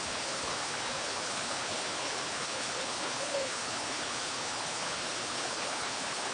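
A waterfall close by, water falling onto rocks as a loud, steady, even rush of spray.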